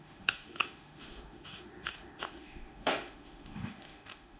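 Small sharp clicks and light scrapes of a thin pick prying at a part on the circuit board inside the plastic case of a Wahoo Tickr heart-rate monitor. There are about a dozen irregular ticks, the loudest a little over two and a half seconds in.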